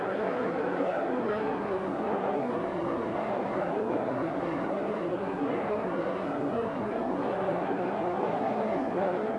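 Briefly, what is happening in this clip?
A pack of stock cars racing on a short oval track, several engines running hard together in a steady, unbroken din.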